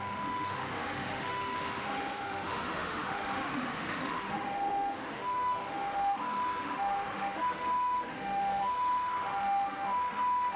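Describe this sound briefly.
Japanese ambulance's two-tone hi-lo siren, a higher and a lower note alternating steadily, over road traffic noise.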